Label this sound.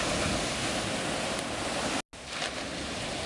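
ocean waves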